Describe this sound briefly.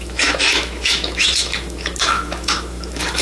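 Close-up eating sounds: wet chewing, lip smacking and sucking as saucy chicken is bitten and pulled off the bone with the fingers, in a string of irregular clicky smacks.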